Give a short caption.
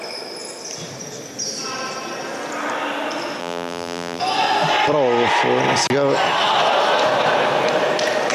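Futsal game sounds on an indoor court: the ball being kicked and bouncing in sharp knocks.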